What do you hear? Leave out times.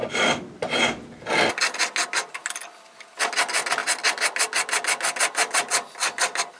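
Hand rasp shaping a wooden drawknife handle clamped in a vise.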